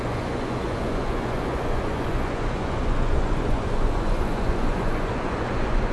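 Steady low rumbling outdoor noise with no distinct events, a little louder from about one and a half seconds in.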